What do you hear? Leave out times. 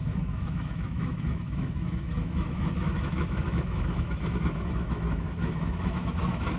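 Dirt-track race car engine running at low throttle as the car drives slowly up, growing louder as it nears; it is never revved hard.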